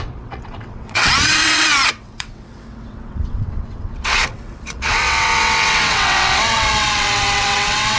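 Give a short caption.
Cordless drill driving stainless screws into an aluminium dash panel in a dozen or so short runs. Its motor whine rises in pitch as the trigger is squeezed and falls as it is released, with short pauses between runs.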